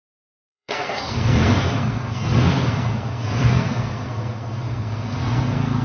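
Jaguar XK140's straight-six engine running, starting abruptly about half a second in; the revs swell and ease three times, then settle to a steadier note.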